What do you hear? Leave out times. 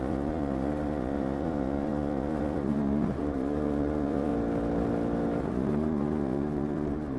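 Yamaha R1's inline-four engine through an Akrapovic exhaust, pulling up through the gears.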